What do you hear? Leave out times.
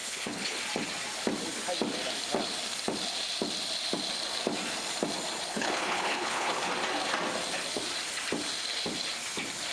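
Bottle feeder machine running with a hopper load of plastic bottles: a dense, continuous rattle and hiss of bottles tumbling against each other and the stainless-steel hopper, with regular knocks at a steady beat.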